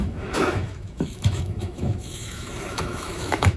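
Nearly silent room with a few faint, scattered soft taps and rustles from hands handling stenciling supplies.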